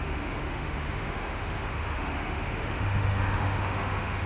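Boeing 737-700's CFM56 jet engines running at taxi power: a steady rushing whine over a low hum, which grows louder about three seconds in.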